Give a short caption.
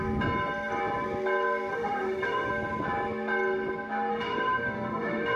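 Church bells ringing in full swing.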